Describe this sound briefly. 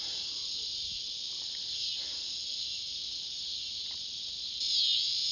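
Cicada calling very loudly.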